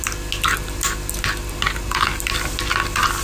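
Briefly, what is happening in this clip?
A spoon stirring chutney into thick yogurt in a ceramic bowl.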